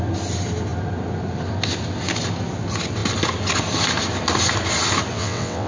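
A ruler being set on a sheet of paper and a marker drawn along it to rule a line: a run of small clicks and scratchy scrapes lasting about three seconds, starting about one and a half seconds in.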